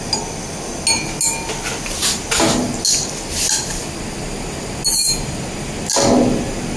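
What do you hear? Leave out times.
Metal tongs clinking against a stainless steel wok and a ceramic clay pot as pieces of pork belly are lifted out and set down one by one: a series of light, sharp clicks.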